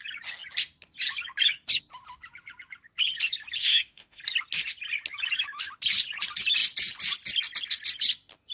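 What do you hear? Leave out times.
Budgerigar warbling and chattering: a fast, varied stream of chirps, clicks and squawky notes in bouts with short pauses.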